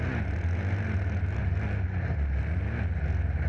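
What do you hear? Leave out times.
Dirt bike engine running steadily and loud while riding a bumpy forest trail, heard from a GoPro mounted on the bike.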